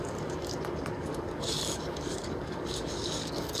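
Fingernails picking and scratching at the catch of a small metal locket that won't open: a few faint clicks and a brief scratchy rustle about halfway through.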